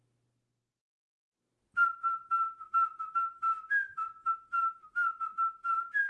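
Whistled title theme: a tune of short, clear notes, mostly on one pitch with a few stepping higher, about three notes a second, starting about one and a half seconds in.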